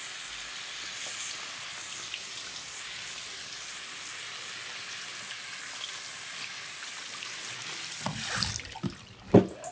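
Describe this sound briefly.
Handheld sink sprayer running, a steady hiss of water spraying onto the hair and into the basin as the shampoo lather is rinsed out.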